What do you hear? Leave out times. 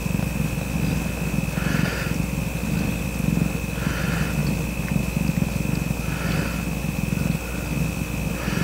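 Tortoiseshell mother cat purring steadily while she lies with her newborn kitten.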